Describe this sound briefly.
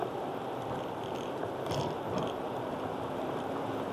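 Cabin noise of a Honda Accord Type-S Wagon under hard acceleration on a wet track: a steady engine drone under the hiss of tyres on wet tarmac.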